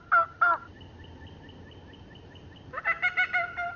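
Crow locator call blown by mouth in a series of harsh caws, about three a second, over the first second, used to make a turkey gobble back. Faint, quick high bird notes follow. Near the end comes a louder, faster run of calls.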